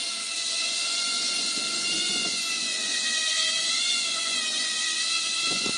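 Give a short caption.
Electric angle grinder with a 120-grit sanding disc running with a high-pitched whine, sanding rust off a steel grub hoe blade.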